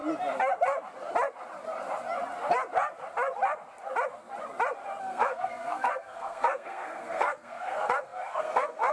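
A pack of hunting dogs barking and yelping without a break, many voices overlapping.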